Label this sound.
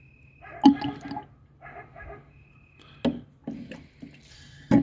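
antifreeze tester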